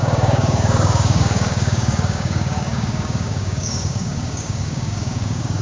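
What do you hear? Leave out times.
Engine noise from passing traffic, a low hum that swells and fades several times.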